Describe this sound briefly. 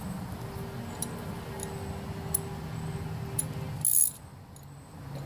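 Light metallic clinks of a mower blade's centre bolt being handled and threaded by hand onto the deck spindle while the blade is reinstalled.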